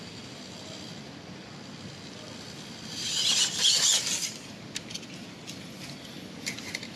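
MN99S RC crawler truck driving, its small electric motor and gears whirring. The sound gets loud for about a second around three and a half seconds in, as the truck comes down off a wooden plank onto tiles right by the microphone, and a few small knocks follow.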